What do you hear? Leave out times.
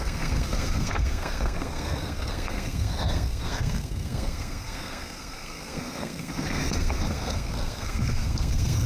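Mountain bike riding down a rough downhill trail: tyres on dirt and rock and the bike clattering over bumps in rapid knocks, over a low rumble of wind on the microphone.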